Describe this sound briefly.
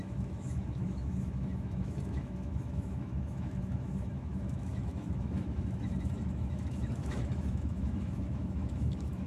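Truck engine droning steadily, heard inside the cab while cruising on the highway, with a few short clicks from the cab scattered through.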